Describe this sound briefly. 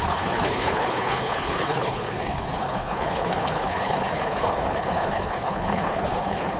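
Steady rushing road and tyre noise from a 2011 Toyota 4Runner driving along, heard up close under the front suspension beside the front tyre.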